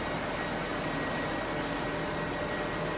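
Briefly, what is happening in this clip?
Steady hum of factory machinery running, with a few faint held tones over an even noise.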